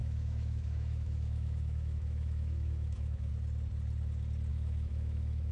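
Single-engine light aircraft's engine and propeller running steadily, a loud low drone heard inside the cabin.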